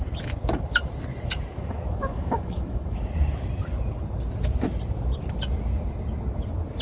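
Chickens clucking softly now and then, with scattered clicks and scratches, over a steady low rumble.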